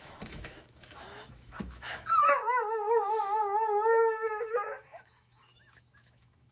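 A dog gives one long, wavering howl-like whine of about two and a half seconds, starting a little over one and a half seconds in. Before it there are light rustling and clicking sounds.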